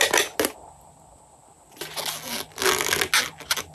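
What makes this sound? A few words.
balloon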